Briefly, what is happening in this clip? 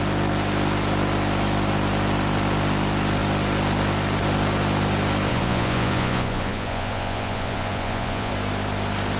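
Steady low buzz and hiss with a thin high whine: the noise of a weak long-distance TV signal taped on a VCR that could not decode its sound, so no programme audio comes through.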